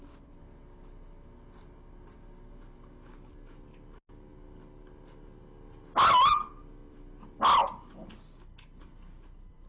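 A pet dog barks twice, loudly, about a second and a half apart, the first bark longer and wavering in pitch. Under it, a steady low hum fades out around the first bark.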